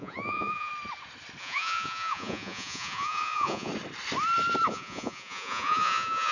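A woman screaming as she rides a snow tube down a steep snow slide: about six held, high-pitched cries, each under a second long and roughly a second apart, over a steady rushing noise.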